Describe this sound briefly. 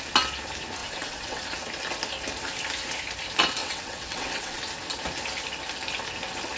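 Pork ribs deep-frying in a stainless steel saucepan of oil, a steady sizzle.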